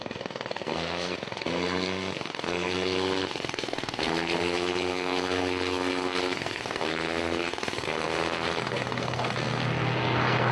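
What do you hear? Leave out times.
Propeller engines of World War One biplanes and triplanes in flight.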